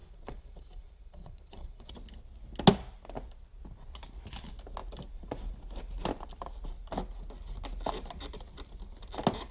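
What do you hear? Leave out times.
Plastic dashboard trim panel around the headlight switch of a Porsche Boxster 986 being pried off with a plastic trim removal tool: irregular plastic clicks and knocks, with a few sharp snaps as the clips let go.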